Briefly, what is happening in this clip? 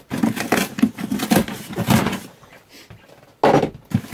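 Irregular thuds of a claw hammer striking a large cardboard box, breaking in its perforated push-in opening, about a dozen blows.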